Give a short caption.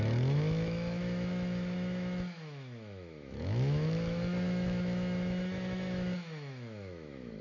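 Mitsubishi TB23 two-stroke brush-cutter engine running.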